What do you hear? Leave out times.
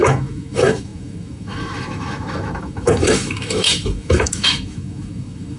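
Handling of pens at a desk: a series of short, sharp clicks and taps as a pen is picked up, uncapped and set down, with a brief rustle in between.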